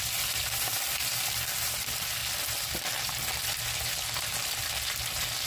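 Chicken wings sizzling in hot oil in a frying pan, a steady crackling hiss with scattered pops, while a wooden spatula stirs and turns them. A low steady hum runs underneath.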